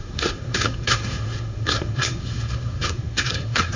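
Tarot cards being handled and shuffled in the hand: about a dozen soft flicks and snaps of card stock at uneven intervals.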